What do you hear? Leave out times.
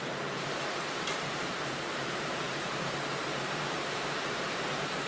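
Optimus 8R petrol camping stove burning with a steady hiss from its burner.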